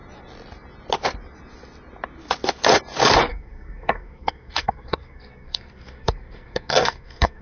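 Cardboard-and-plastic blister pack of a Beyblade toy being torn open by hand: scattered crinkles, scrapes and short tearing rips, the loudest about two and a half seconds in and again about six and a half seconds in.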